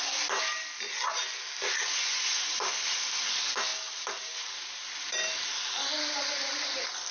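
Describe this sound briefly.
Capsicum, onion and tomato sizzling in oil in a kadai while a metal spatula stirs them, scraping and clacking against the pan.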